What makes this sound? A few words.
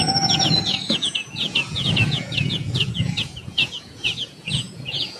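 nestling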